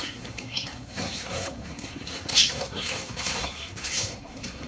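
Kitchen knife chopping an onion on a plastic cutting board: a run of short, unevenly spaced knocks as the blade strikes the board.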